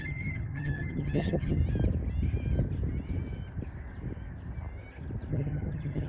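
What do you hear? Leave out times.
Water birds calling.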